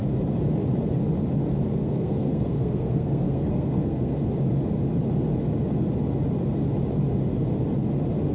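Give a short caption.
Steady, loud cabin drone inside a Boeing 757-200 during its climb: the jet engines and the airflow over the fuselage, deep and even, with no change in level.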